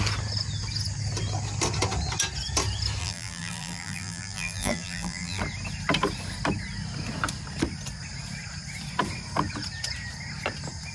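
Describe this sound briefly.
Insects chirring steadily in the evening.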